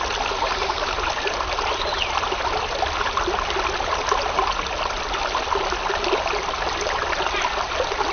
troisvierges, small stream
The sound of a small vivid stream running here under the shadow of some bigger trees. In the distance a passing train.
Troisvierges, Kleiner Fluss
Das Geräusch von einem kleinen lebhaften Bach, der hier im Schatten von etwas größeren Bäumen fließt. In der Ferne ein vorbeifahrender Zug.
Troisvierges, petit ruisseau
Le son d’un petit ruisseau vif coulant ici à l’ombre de gros arbres. Dans le lointain, on entend un train qui passe.
Project - Klangraum Our - topographic field recordings, sound objects and social ambiences